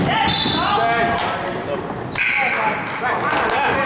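Basketball game in an echoing gym: players shouting and a basketball bouncing on the court floor, with a short high squeak about half a second in.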